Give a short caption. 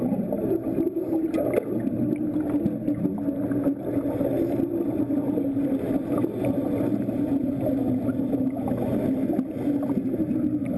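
A steady, unbroken mechanical drone heard underwater, its pitch slowly sinking.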